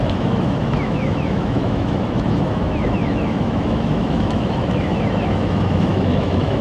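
City street background: a steady hum of traffic and the surrounding city. Over it, short falling chirps sound in groups of two or three, roughly every two seconds.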